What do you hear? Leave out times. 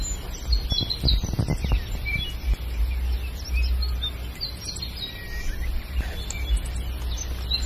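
Outdoor ambience: small birds chirping on and off over a low steady rumble.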